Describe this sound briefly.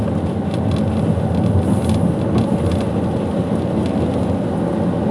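A car sitting with its engine running.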